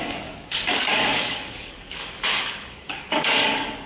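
Cloth rustling and flapping as a full-sleeve t-shirt is shaken out and spread flat, in three sudden rustles about a second apart, the last the loudest.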